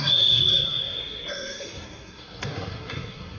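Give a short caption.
Basketball bouncing on a hardwood gym floor among echoing players' and spectators' voices.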